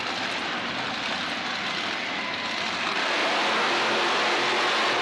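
Mud-racing buggy's engine running at high revs, growing louder about three seconds in as the buggy powers through the mud pit.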